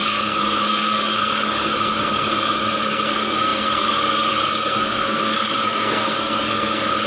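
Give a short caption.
Band sawmill running steadily while acacia logs are fed through the blade, with a constant high whine over the motor's hum.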